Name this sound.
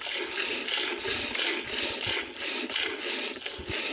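milking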